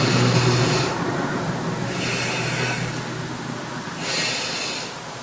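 A woman breathing slowly and audibly in a paced yoga breath: three faint breaths, each about a second long, about two seconds apart, inhaling as the leg straightens and exhaling as the knee comes back in.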